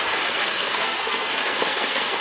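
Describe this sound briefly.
Mountain stream water splashing steadily down a small rocky cascade into a pool, an even rushing sound that does not let up.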